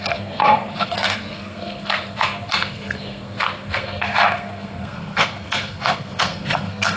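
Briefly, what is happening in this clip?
Wooden pestle knocking in a wooden mortar, pounding shredded green papaya into the seasoning for papaya salad.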